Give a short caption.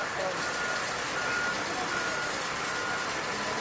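Reversing alarm on heavy construction equipment beeping at a steady rate, all on one pitch, over a continuous din of heavy vehicle engines and voices.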